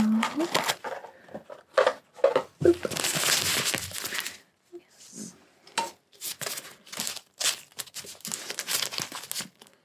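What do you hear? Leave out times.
Paper wrappers of adhesive fabric bandages crinkling and being torn open in gloved hands, in irregular spells of rustling and crackling with short gaps between.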